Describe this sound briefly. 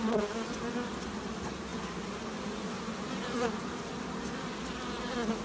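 Carpathian honeybees buzzing around the open hive, with bees flying close past the microphone several times in rising and falling sweeps. A few sharp knocks cut through.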